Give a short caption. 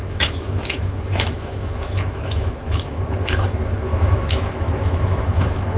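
Close-up eating sounds: a man chewing with wet mouth clicks and smacks while his fingers work rice against a steel plate.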